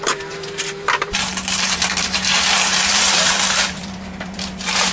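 A few sharp clicks as quick-release bar clamps are let off a steel mould, then a couple of seconds of baking paper crinkling and tearing as the overnight-cured carbon-fibre bracket is taken out of it.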